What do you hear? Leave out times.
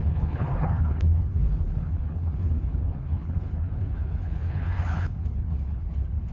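Steady low road rumble of a minivan driving slowly through town, heard from inside the cabin.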